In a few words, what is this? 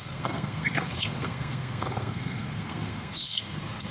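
monkey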